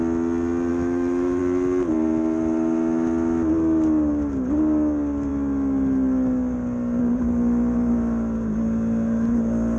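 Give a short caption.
A 300-class race motorcycle's engine at racing speed.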